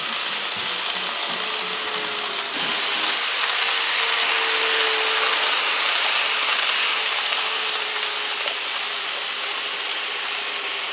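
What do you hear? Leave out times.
N-scale model train of the Tokyo Metro 10000 series running on its track: a steady whirring motor and a rattle of wheels on the rails.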